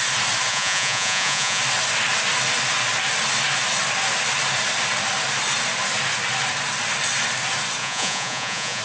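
Four hand-cranked wire lottery cages spinning together, the numbered balls inside tumbling and rattling against the wire in a dense, steady clatter that eases off slightly near the end.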